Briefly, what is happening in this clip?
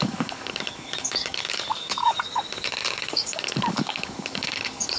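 Wild turkey gobbler gobbling in bursts of rapid rattling notes.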